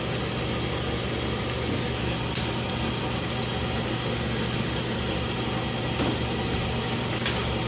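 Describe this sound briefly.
Beef sirloin pieces and red bell pepper frying slowly over low heat in a nonstick pan, a steady sizzle over a low steady hum.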